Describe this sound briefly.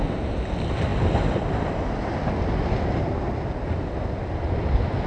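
Sea surf washing and breaking against a rocky shore, swelling louder in several surges, with wind rumbling on the microphone.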